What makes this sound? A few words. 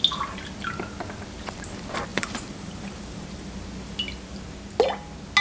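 rain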